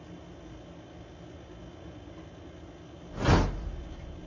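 Steady low rumble of room noise, with one loud whoosh that swells and fades about three seconds in.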